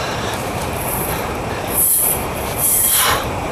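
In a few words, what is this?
breathing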